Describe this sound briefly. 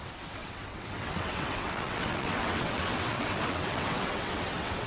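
Small waves breaking and washing up a sandy beach, a steady hiss of surf.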